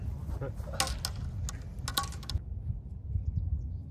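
A quick series of sharp clicks and clinks, about five, over a steady low rumble of wind on the microphone.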